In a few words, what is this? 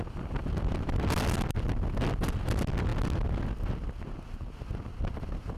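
wind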